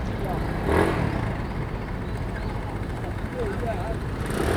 南寮漁港, Lüdao Township - In the dock
In the dock
Zoom H2n MS +XY
Taitung County, Taiwan